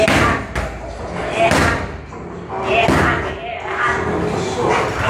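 Kicks and punches landing on Thai pads: a series of sharp smacks at irregular intervals, roughly one a second, with shouts or sharp exhales from the fighters between the strikes.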